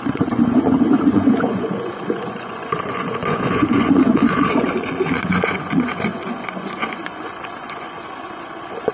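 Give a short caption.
Scuba diver breathing through a regulator underwater: a short hiss on each inhale.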